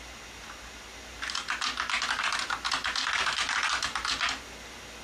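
Typing on a computer keyboard: a quick, even run of keystrokes lasting about three seconds, starting about one and a half seconds in.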